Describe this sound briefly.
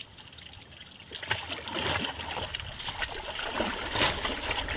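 Water poured from a bucket onto a large carp lying in a wet carp cradle, splashing onto the fish and the mat.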